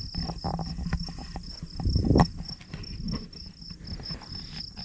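Insects trilling steadily in a high, evenly pulsing tone, over low rustling and knocks from the handheld camera, with one louder low rumbling thump about two seconds in.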